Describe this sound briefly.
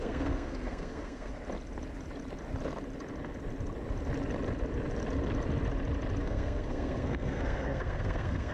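Mountain bike descending: a steady rush of wind on the camera microphone.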